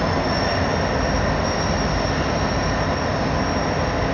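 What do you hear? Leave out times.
Rocky Mountaineer passenger train rolling slowly through a rail yard.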